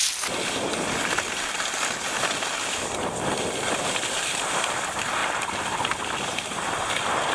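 Wind rushing over the camera's microphone during a fast downhill ski run, with skis sliding and scraping over packed snow. A steady, dense rushing noise that fills out about half a second in.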